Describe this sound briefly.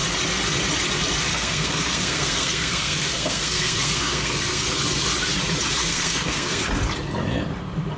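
Kitchen sink tap running steadily while hands are washed under it.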